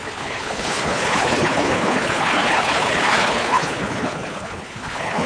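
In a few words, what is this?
sea waves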